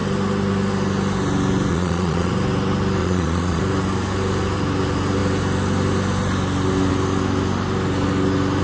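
Cordless auto airbrush's built-in compressor running steadily at about 30 PSI while spraying coating, a constant motor hum with the hiss of air at the nozzle.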